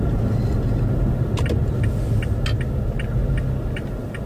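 Steady low rumble of a moving vehicle, with one sharp click about one and a half seconds in and faint irregular light ticks after it.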